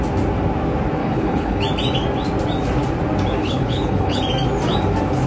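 Nestling songbird chicks cheeping, short rising peeps in quick runs, their begging calls while being hand-fed from a syringe. A steady low hum runs underneath.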